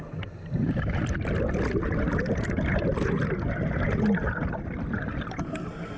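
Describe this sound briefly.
Scuba diver's regulator breathing heard underwater.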